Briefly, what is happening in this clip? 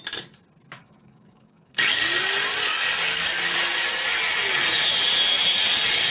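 Homemade chop saw built from a 4.5-inch angle grinder with a 1 mm cut-off disc. After a couple of light knocks.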